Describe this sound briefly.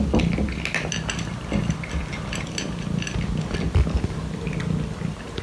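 A cat purring faintly while it eats dry kibble, with scattered small crunching clicks as it chews.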